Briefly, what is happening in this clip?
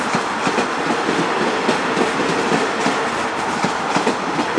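Passenger train passing close by.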